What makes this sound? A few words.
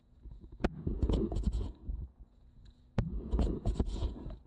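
hand plane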